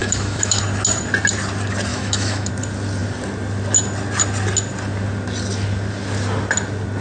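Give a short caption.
Wire whisk clicking and scraping against a stainless steel bowl as flour is beaten into a thick chocolate batter.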